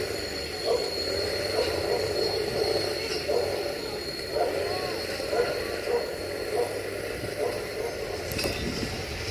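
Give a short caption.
A long freight train of open wagons rolling past, wheels clattering on the rails.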